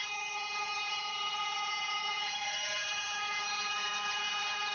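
Router table router running with a bearing-guided flush trim bit, trimming the edge of a 12 mm laminate-faced MDF blank: a steady high whine with the hiss of cutting wood. It stops abruptly at the very end.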